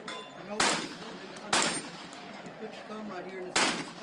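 Three gunshots from a competition shooter firing at range targets, the first about a second in, the next just under a second later, the last about two seconds after that, each with a short echo off the range berms.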